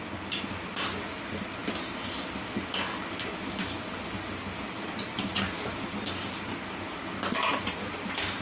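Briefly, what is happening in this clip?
A spatula stirring thick semolina in a steel kadai, kept moving so it does not settle and stick to the bottom, with irregular sharp knocks of the spatula against the pan and the clink of bangles on the stirring wrist.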